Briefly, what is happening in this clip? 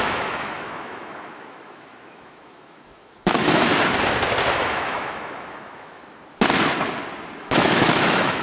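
Aerial firework shells bursting.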